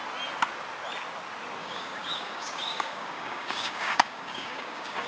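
Tennis rackets striking the ball during a rally, a sharp pop three times: about half a second in, about three seconds in, and loudest just after four seconds. Birds chirp repeatedly throughout.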